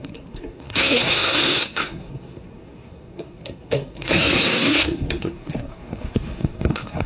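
Cordless drill-driver running in two short bursts of just under a second each, about three seconds apart, backing out the two screws that hold a washing machine's water inlet valve to the back panel.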